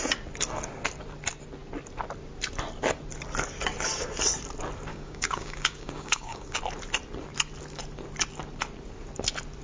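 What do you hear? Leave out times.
Close-miked eating of black bean sauce noodles: wet chewing and mouth clicks throughout.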